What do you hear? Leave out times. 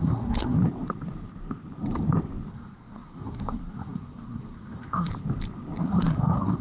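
Muffled, irregular knocking and clicking over a low rumble, heard through an action camera's sealed case: a windsurf board riding over chop on a moderate breeze, the hull slapping the water and the rig and mount knocking.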